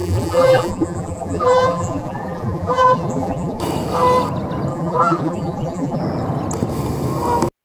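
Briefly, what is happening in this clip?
Geese honking.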